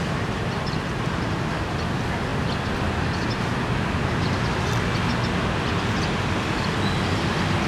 Taiwan, Hsinchu City, East District, 中央路112巷23號 - Hopping Boy
A boy hops around in the courtyard behind the Hsinchu City Art Gallery and the tax bureau building. Also sounds of early evening traffic. Stereo mics (Audiotalaia-Primo ECM 172), recorded via Olympus LS-10.